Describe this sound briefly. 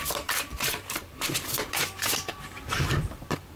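A tarot deck being shuffled by hand.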